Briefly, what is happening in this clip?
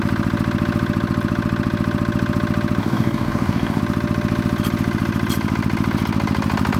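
Two-wheel hand tractor's single-cylinder diesel engine running steadily under load while tilling.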